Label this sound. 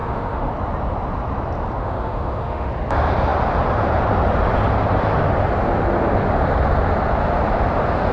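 traffic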